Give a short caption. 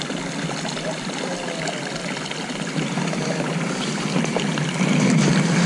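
Steady trickle of water running into a pond.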